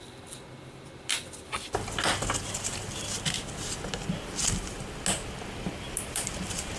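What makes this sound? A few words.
electric screwdriver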